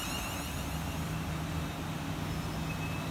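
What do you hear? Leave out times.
A class 350 Desiro electric multiple unit running along the platform.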